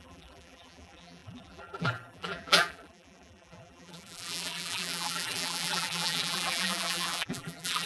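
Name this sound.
water pouring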